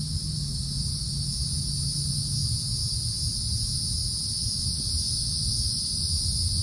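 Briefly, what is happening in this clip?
Cicadas droning in a steady, unbroken high buzz, over a low background rumble.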